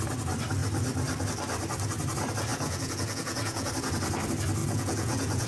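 Red oil pastel scratching and rubbing across a sheet of drawing paper in quick back-and-forth strokes as an area is coloured in.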